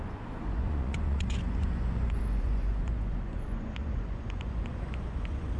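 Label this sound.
traffic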